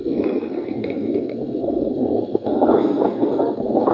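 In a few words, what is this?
wind noise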